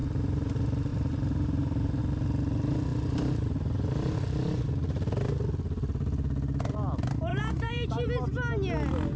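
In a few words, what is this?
ATV engine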